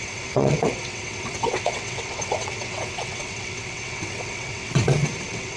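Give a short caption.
Pancake pan and kitchen utensils knocking and clattering.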